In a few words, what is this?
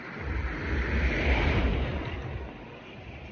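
vehicle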